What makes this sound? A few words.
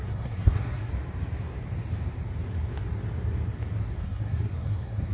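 insect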